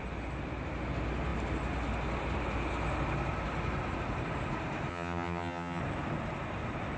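Steady road noise from a car driving on a wet highway: tyre noise on the wet pavement over a low, even rumble.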